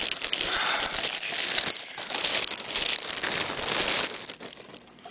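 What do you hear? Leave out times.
Clear plastic bag crinkling and rustling as a wireless router is pulled out of it and unwrapped.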